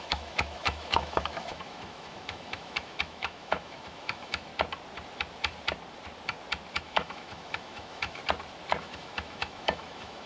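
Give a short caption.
Wooden handle being knocked into a hand-forged iron shovel's socket, a quick run of sharp wooden taps and knocks.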